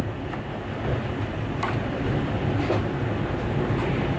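Steady low mechanical hum, with a few faint ticks about a second apart.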